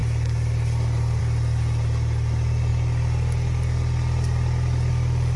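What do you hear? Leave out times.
Scooter engine running steadily at low speed.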